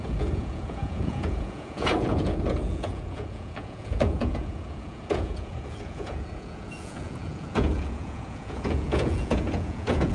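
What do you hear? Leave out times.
Mack LR front-loader garbage truck working a Curotto Can: the engine revs up and down again and again to drive the hydraulics as the automated arm grabs and handles trash carts, with repeated metal clanks and bangs.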